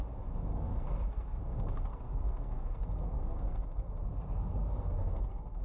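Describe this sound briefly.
Remapped Toyota Innova's engine and road noise heard from inside the cabin while driving: a steady low rumble with the engine note rising and falling as the car accelerates and eases off.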